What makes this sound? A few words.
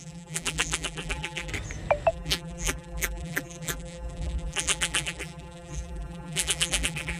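animal call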